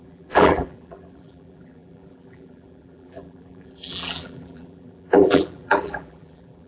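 A glass bottle knocks down onto a wooden counter, then bourbon is tipped from a jigger into a metal cocktail shaker tin with a brief splash, followed by two quick knocks of the jigger and tin on the counter.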